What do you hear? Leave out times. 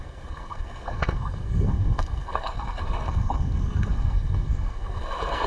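Lake water lapping against shoreline rocks, with wind rumbling on the microphone.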